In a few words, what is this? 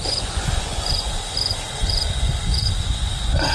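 cricket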